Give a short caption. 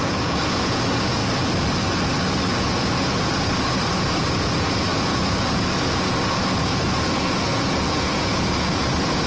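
Propeller aircraft engine and propeller running steadily, heard loud from inside the cabin, with a few steady tones over a constant rushing noise.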